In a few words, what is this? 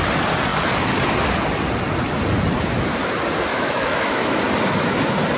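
ocean waves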